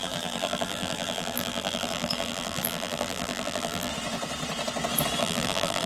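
Electric stand mixer running steadily, its motor and beater whipping eggs and brown sugar in a steel bowl, getting a little louder about four and a half seconds in.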